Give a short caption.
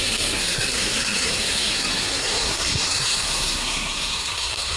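Griot's Garage dual-action orbital polisher running steadily with an orange medium-cut foam pad, buffing polishing compound into car paint; its motor whine wavers a little in pitch as the pad is worked across the panel.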